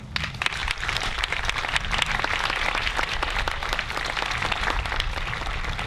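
Audience applauding, the clapping starting about half a second in and keeping up steadily.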